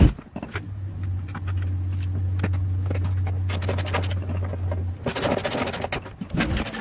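Workshop handling sounds from reassembling a dirt bike: a sharp knock, then a steady low hum for about four seconds, then clattering and scraping of parts and tools near the end.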